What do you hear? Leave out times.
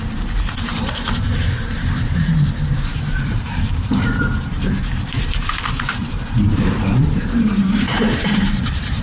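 White colored pencil scratching rapidly back and forth on paper laid over a coarse woven bag, picking up the weave as a texture rubbing.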